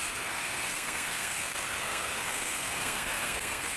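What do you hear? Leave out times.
Handheld angle grinder starts suddenly and cuts through a red plastic toy gun body with a loud, steady, hiss-like grind.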